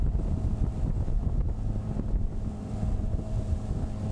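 Outboard motor running at a steady high speed, with wind buffeting the microphone and water rushing in the wake.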